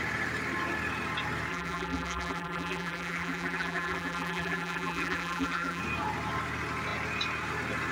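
Powertrac ALT 4000 tractor's 41 hp diesel engine running steadily at an even speed.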